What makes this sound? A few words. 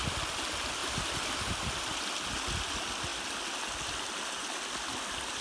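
creek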